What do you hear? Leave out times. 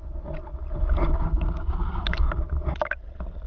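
Muffled underwater river sound picked up by a GoPro in its waterproof housing: a deep rumble and gurgling.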